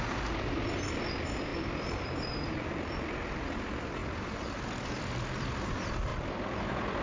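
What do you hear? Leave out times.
Road traffic on a city street: cars passing one after another, each swelling and fading, over a steady background rumble.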